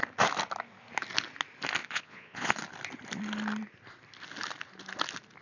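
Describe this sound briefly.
Plastic and foil snack wrappers crinkling and rustling in irregular bursts as a hand shuffles through a pile of chip, biscuit and chocolate packets.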